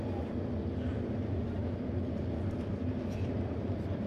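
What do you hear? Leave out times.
Several auto race motorcycles idling together on the starting grid: a steady low engine drone with no revving.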